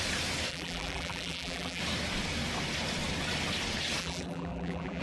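Kitchen tap running as vegetables are rinsed under it. The water shuts off about four seconds in.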